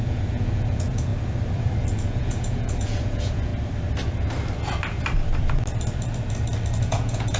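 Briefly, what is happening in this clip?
Computer keyboard and mouse clicking in quick irregular clusters, over a steady low hum.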